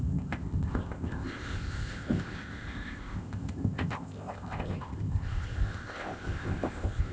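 Wind buffeting the microphone on a small boat at sea, a steady low rumble, with scattered light clicks and knocks.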